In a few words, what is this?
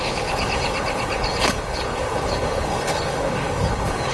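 golf club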